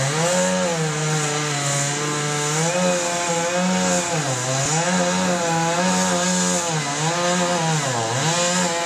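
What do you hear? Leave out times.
Two-stroke chainsaw running at full throttle through a tree trunk in the felling back cut.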